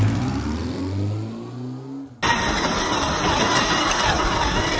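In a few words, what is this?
RC car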